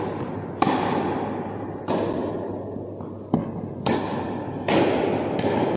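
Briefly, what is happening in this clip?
Tennis rally on an indoor carpet court.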